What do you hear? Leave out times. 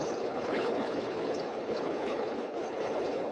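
Streetcar running on rail: a steady rolling noise with scattered sharp clicks and knocks from the wheels and track.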